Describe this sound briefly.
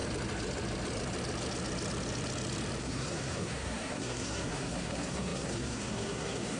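P-47 Thunderbolt's big radial engine running at low taxi power, a steady propeller drone.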